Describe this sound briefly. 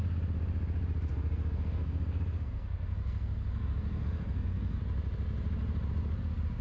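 Yamaha Ténéré 700's parallel-twin engine running while ridden, a steady low drone whose pitch dips and climbs again a few times.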